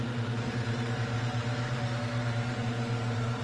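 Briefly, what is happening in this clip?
Several gas backpack leaf blowers running together, a loud steady drone as they blow leaves.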